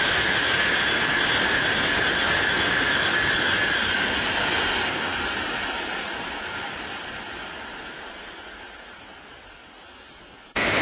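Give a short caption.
Tokaido Shinkansen bullet trains passing at speed: a loud rushing noise with a high steady whine that fades away.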